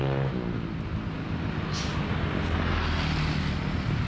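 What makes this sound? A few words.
bus engine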